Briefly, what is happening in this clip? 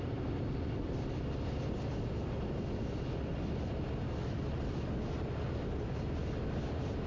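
Harley-Davidson V-twin motorcycle running steadily at riding speed, a constant low engine drone mixed with an even rush of wind and road noise.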